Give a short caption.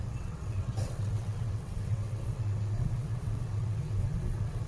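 A steady low rumble of background noise, with two brief hissy rushes.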